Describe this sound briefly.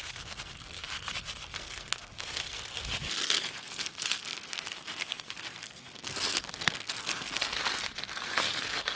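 Lay's potato chip packets crinkling and tearing open as the chips are shaken out, a dense, continuous crackle.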